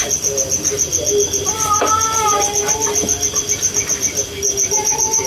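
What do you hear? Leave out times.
Crickets trilling steadily.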